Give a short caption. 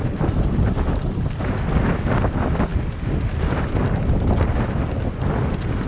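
Wind rushing over an on-bike camera microphone and cyclocross tyres rumbling over a rough dirt track, with frequent short knocks and rattles as the bike jolts over the bumps.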